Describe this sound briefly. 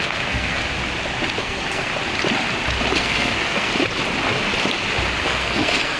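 Rushing water of a shallow, rocky stream, with horses wading through it: splashes and sharp knocks of hooves on stones.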